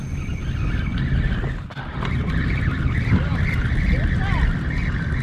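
Wind buffeting the microphone of a camera on a sea kayak, a steady low rumble that comes in just after the start, with a rougher hiss of sea and wind above it.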